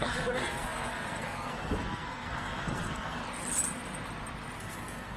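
Busy street ambience: a steady rumble of traffic with faint voices in the background.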